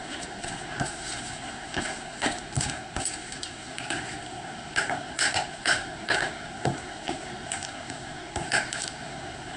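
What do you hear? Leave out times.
A metal fork mashing and stirring softened butter and spices in a glass bowl, clinking irregularly against the glass.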